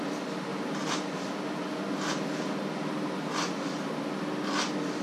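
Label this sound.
knife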